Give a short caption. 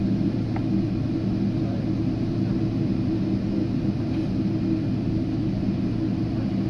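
Steady low cabin rumble inside a jet airliner taxiing after landing, with an even engine hum of several steady low tones that does not change.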